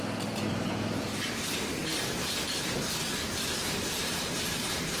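Tangye vertical stationary steam engine running, its steam giving a steady, regular hissing chuff about three times a second. In the first second or so this is preceded by a steady machine hum.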